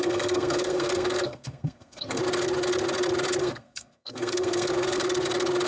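Electric sewing machine stitching at a steady speed in three runs of about a second and a half each, with short pauses between, as it edge-stitches a folded sleeve hem.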